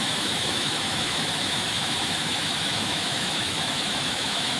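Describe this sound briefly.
Waterfall pouring into a pool: a steady rush of falling water.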